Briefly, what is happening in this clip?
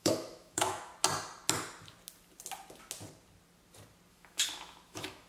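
Clear glue slime with cubes of melamine sponge mixed in, being pressed and kneaded by hand: irregular wet squishes, clicks and pops, some in quick runs, a few much louder than the rest.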